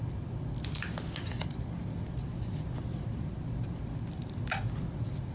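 Fingernails picking and scratching at the protective plastic film on a smartphone, trying to lift its edge: a quick cluster of small clicks about half a second in and one sharper click near the end, faint against room hum.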